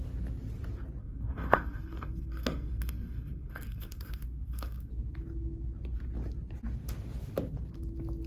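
A small cardboard gift box with a chocolate inside is opened by hand. The sleeve is slid off the tray, and fingers prise the foil-wrapped chocolate out, giving a scatter of light taps and clicks with soft rustling of card and foil. Two sharper taps come within the first three seconds.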